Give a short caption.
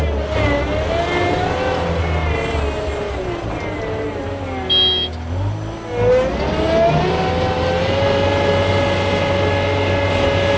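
Kubota SSV65 skid steer's 4-cylinder turbo diesel engine (Kubota V2607) running under load as the machine drives and turns.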